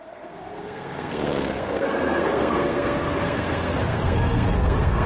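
A low, vehicle-like rumble fades in from silence and swells, growing heavier near the end. Several steady tones are held above it, with a brief falling glide about a second in.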